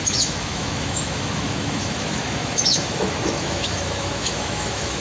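Birds chirping: a handful of short, high chirps that fall in pitch, scattered through, over a steady low rumble of background noise.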